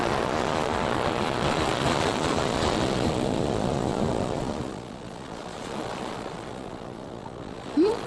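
Sea waves and wind noise washing steadily, fading down about halfway through. Near the end a tune starts.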